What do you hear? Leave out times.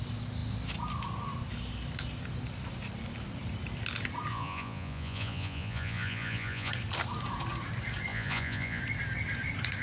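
A cat crunching dry kibble from a foam tray: a handful of sharp crunches scattered through, over a steady low hum.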